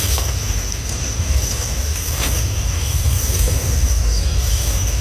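Outdoor forest ambience: a steady high-pitched insect drone over a low rumble, with a few faint clicks and small chirps.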